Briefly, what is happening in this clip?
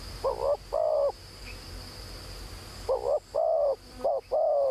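Spotted doves cooing in loud phrases of deep, wavering notes.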